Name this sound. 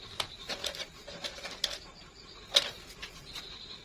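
pencils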